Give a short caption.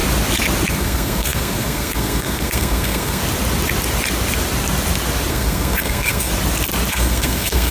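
Slime being stretched, squeezed and folded by hand: quiet, scattered sticky clicks and small crackles.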